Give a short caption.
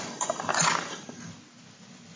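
Hard speaker parts being handled: irregular clicks, taps and knocks of a loose speaker magnet, a metal speaker frame and a plastic enclosure.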